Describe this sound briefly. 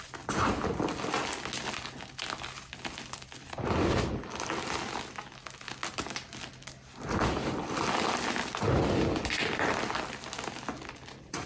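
Blocks of dyed gym chalk being crushed and crumbled.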